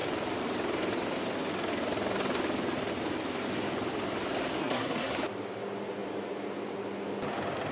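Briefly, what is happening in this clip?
CH-53 heavy-lift helicopter hovering close by, with loud, continuous rotor and turbine noise. The sound changes abruptly several times, as between separate recordings.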